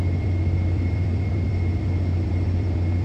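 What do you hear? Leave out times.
Steady low machinery drone with a constant deep hum over a rumble, and a faint steady high-pitched whine above it, unchanging throughout.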